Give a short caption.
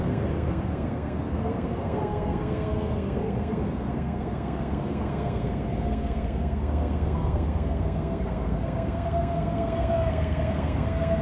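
Passenger train approaching and passing close by.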